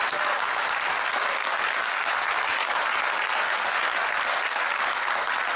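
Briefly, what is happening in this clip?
Concert audience applauding in a long, steady ovation.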